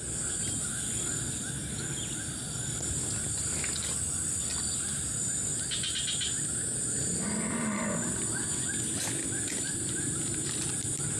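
A cow moos once, a low call lasting about a second, partway through. Under it runs a steady high-pitched insect drone.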